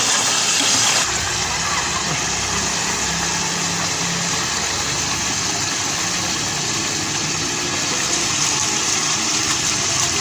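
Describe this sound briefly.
Chicken curry simmering and sizzling in a metal pot over a wood fire, with a metal ladle clinking and scraping against the pot now and then.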